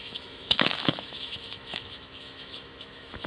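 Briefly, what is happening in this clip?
Dry sand-and-cement balls crumbling in the fingers: scattered small crackles and gritty crunching.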